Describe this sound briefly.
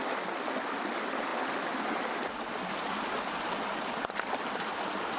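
Rushing stream water pouring over rocks in a small cascade.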